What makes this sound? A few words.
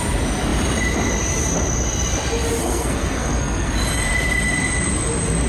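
subway train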